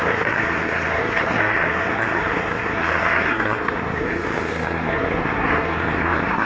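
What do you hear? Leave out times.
Garden hose nozzle spraying water onto a tractor: a steady hiss of spray over a low, steady hum, both shifting abruptly several times as the flow or aim changes.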